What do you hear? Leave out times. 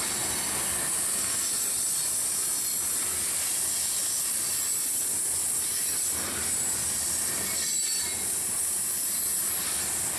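Loaded coal train's cars rolling past on curved track: a steady rumble of wheels on rail, with high-pitched wheel flange squeal running continuously over it.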